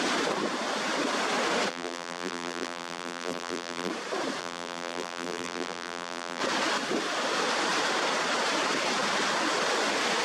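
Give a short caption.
Steady rush of Niagara Falls' water pouring over the brink and crashing below, with wind buffeting the microphone.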